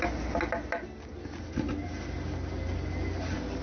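Handling sounds of a small plastic tube against a wooden hive box: several sharp light clicks and taps in the first second and one more near the two-second mark, over a steady low hum.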